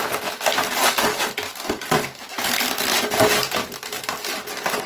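Clear plastic packaging of a boxed action figure, its blister tray and wrapping, crinkling and clicking irregularly as hands handle it during unpacking.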